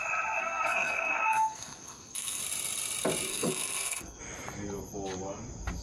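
HF transceiver audio: hiss with steady whistling tones, cut off as by the set's single-sideband receive filter, then a burst of broader hiss. Behind it crickets chirp with a steady high trill, which is left alone after a cut a little past halfway.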